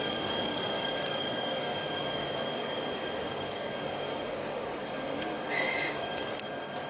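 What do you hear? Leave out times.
Alstom Citadis tram running on street track, heard from inside behind the driver's cab.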